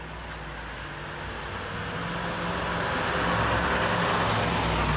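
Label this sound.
car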